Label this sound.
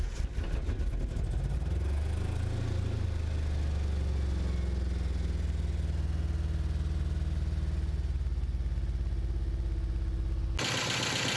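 car engine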